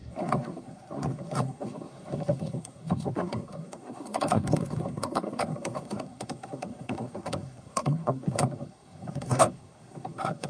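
Handling noise from fitting 3D-printed plastic generator parts onto steel frame rods: irregular clicks, taps and sliding knocks of plastic and metal, with a sharper knock about nine seconds in.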